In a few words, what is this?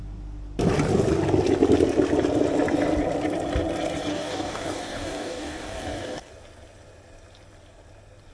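kettle pouring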